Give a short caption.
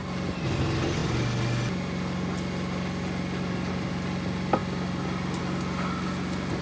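An engine running steadily at a constant speed.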